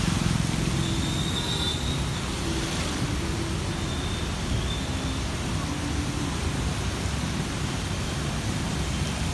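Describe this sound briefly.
Heavy rain pouring onto a flooded street: a steady hiss, with traffic driving through the water.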